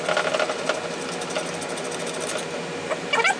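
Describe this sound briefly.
Scattered clicks, taps and light clatter of hands handling a printer's heated-bed build plate and small screws and parts on a table, with rustling in places, over a faint steady hum.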